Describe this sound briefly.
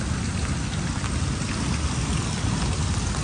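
Steady rain, an even hiss over a deep rumble.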